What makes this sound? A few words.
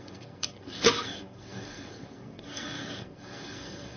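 crimping tool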